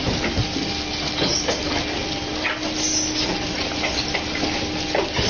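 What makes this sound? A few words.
concrete pump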